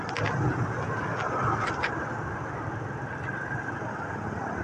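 Honda motorcycle on the move in traffic: steady engine and road noise with wind on the microphone, and a few short clicks in the first two seconds.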